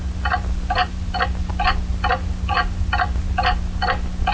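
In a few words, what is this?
ticking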